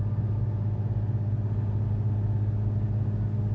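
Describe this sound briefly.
Steady low drone of a Ram 5500 diesel truck cruising at highway speed, heard from inside the cab.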